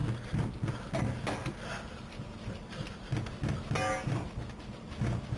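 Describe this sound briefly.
Hand kneading a ground beef and pork hamburger mixture in a stainless steel bowl: irregular wet squelches and slaps of the meat.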